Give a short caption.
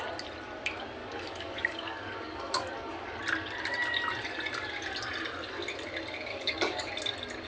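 Lemon juice poured through a small metal strainer, trickling and dripping into a plastic bowl, with occasional light clicks of the strainer against the bowls.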